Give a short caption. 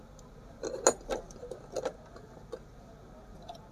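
Handling noise from wiring work inside an amplifier chassis: scattered small clicks and taps of wires, leads and a tool against the boards and metal.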